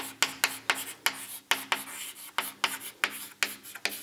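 Chalk writing on a blackboard: a quick run of short, sharp chalk strokes and taps, about four a second, as letters are written, over a faint steady hum.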